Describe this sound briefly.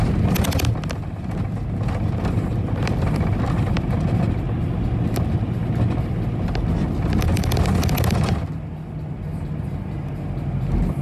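Inside a moving city bus: the engine runs with a steady low hum, while the body rattles and knocks over bumps, louder in stretches.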